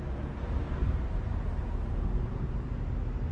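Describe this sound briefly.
Street traffic.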